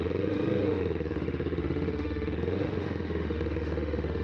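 Yamaha sport motorcycle engine running at low revs as the bike rolls slowly, rising a little in pitch about half a second in and again near three seconds.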